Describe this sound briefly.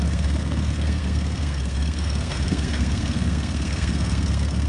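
Sidecar motorcycle engine running steadily at low speed, heard close up from aboard the rig.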